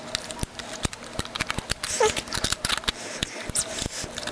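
Plastic shell pieces of a WD My Book external hard drive enclosure being handled and pushed together, with many small irregular clicks and taps as the notches are worked into their channels, and a short squeak about two seconds in.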